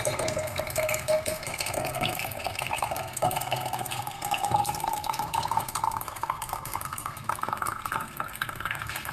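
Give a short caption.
Thick orange jam pouring from a stainless steel pot into a glass jar.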